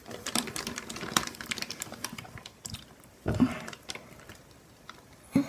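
Close-up crackling and clicking as a safety pin is worked through an earlobe by hand: a dense run of fine clicks, then two louder, duller bumps, one in the middle and one near the end.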